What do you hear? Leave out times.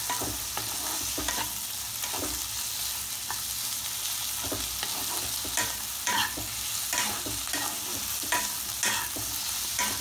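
Diced onion, capsicum and tomato sizzling in butter in a kadhai.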